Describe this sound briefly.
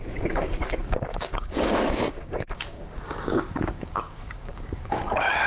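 Close-miked slurping of fried noodles.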